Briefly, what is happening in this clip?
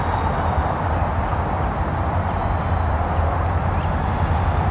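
Diesel locomotives at the head of a CSX intermodal freight train running with a steady low rumble as they approach slowly. A faint, rapid, regular high ticking runs underneath.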